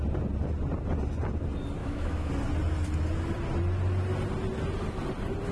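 Heavy engine and road rumble inside a moving state-transport bus, with the engine's hum slowly rising in pitch as the bus gathers speed.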